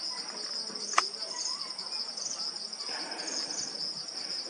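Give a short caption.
Insects chirring.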